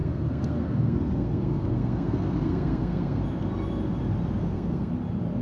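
Steady low rumbling background noise, with one faint click about half a second in.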